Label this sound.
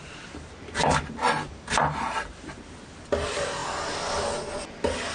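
vegetable peeler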